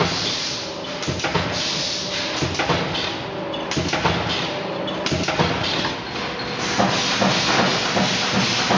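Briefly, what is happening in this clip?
Industrial fan-guard wire spot welding machine and its wire feeder running: a steady hiss with frequent sharp metallic knocks and clacks at irregular intervals.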